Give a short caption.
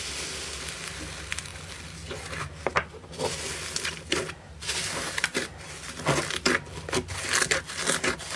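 Hand-played slime. First a dense crackling and crinkling as fingers press into a grainy rainbow cotton slime.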